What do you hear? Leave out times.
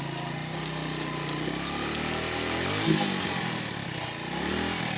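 Suzuki GS150 motorcycle's single-cylinder four-stroke engine revving up and down repeatedly under load as it is ridden over a large rock on a rough track.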